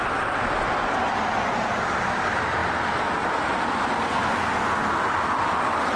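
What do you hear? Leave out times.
Boeing 787-9 airliner's twin jet engines on landing approach: a loud, steady roar.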